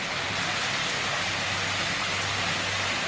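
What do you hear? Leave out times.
Garden waterfall pouring steadily into a koi pond, a constant splashing rush of water.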